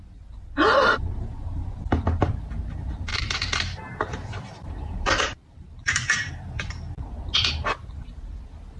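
Close-up makeup handling sounds: unevenly spaced sharp clicks and taps of plastic compact and palette cases and a lip gloss tube, with brief brushing and rustling in between.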